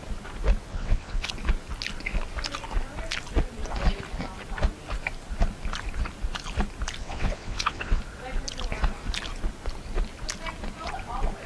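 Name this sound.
chewing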